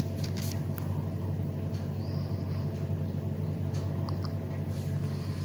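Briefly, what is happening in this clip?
Steady low background hum.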